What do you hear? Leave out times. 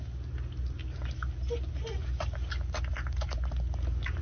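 Newborn puppies nursing: faint, wet sucking and smacking clicks, irregular and overlapping.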